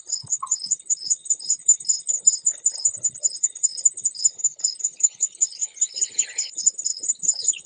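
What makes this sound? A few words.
insect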